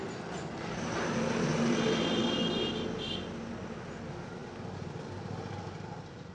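A motor vehicle passing by, its engine noise swelling to a peak about one and a half seconds in and then slowly fading away.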